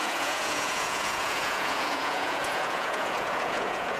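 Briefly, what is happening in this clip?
John Deere tractor pulling a grain trailer drives past close by on a dirt track.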